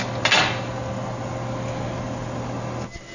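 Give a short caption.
Sonics ultrasonic welder's control unit giving a few short high beeps from its keypad as the weld time is set, over a steady low hum.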